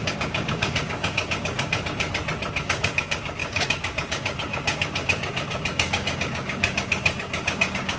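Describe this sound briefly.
An engine running steadily, with a fast, even rhythm.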